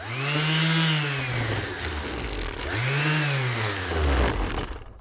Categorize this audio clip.
Sound effects > Other mechanisms, engines, machines